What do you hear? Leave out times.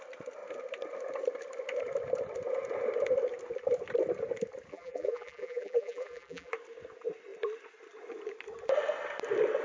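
Underwater audio from a camera housing.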